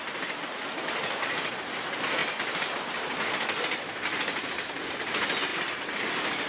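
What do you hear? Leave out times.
Grand Trunk Western freight train's boxcars and autoracks rolling past at speed: a steady rumble and rattle with a rapid run of wheel clicks over the rails.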